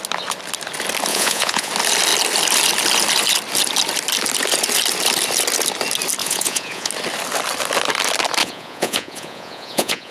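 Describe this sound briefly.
Camp cooking sounds: scattered clicks and scrapes of a utensil in a plastic bowl.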